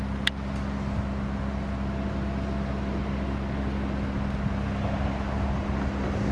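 Heavy diesel engine running at a steady drone, with a single sharp metallic clink about half a second in.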